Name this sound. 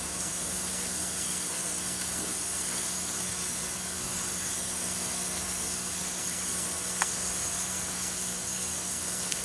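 steam locomotive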